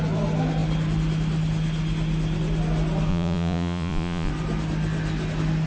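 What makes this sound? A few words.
hum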